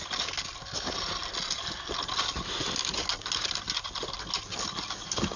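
Hikers' boots crunching on snow and trekking poles clicking on rock, in an irregular run of steps and taps.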